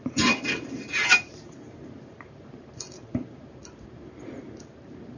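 A steel rule and scriber handled on a steel plate: a few short metallic scrapes and clinks about half a second in, then some faint light clicks.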